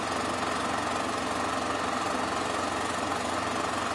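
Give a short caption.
Super 8 film projector running: a steady mechanical whirr and rapid clatter from its motor and film-advance mechanism.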